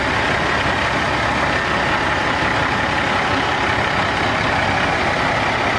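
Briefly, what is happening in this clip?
Heavy-haul semi-truck's diesel engine running steadily at low speed as it pulls a long multi-axle trailer loaded with a huge pressure vessel.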